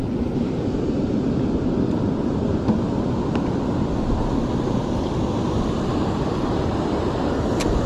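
Steady rushing noise of wind buffeting the microphone and lake water around a small fishing boat, with a few faint ticks.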